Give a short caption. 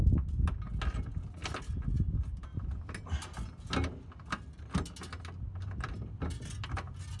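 Irregular metal clinks and rattles of a steel trailer hitch being held up and worked into place against a car's underbody.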